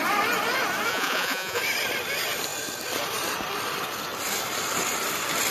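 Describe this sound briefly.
Electric motors and geared drivetrains of 1/10 scale RC rock crawlers whining as they climb over rocks. The whine rises and falls in pitch with the throttle, and it cuts out and picks up again several times.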